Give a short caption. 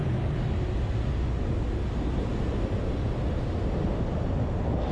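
Vehicle driving on a city road at night: steady engine hum and road noise.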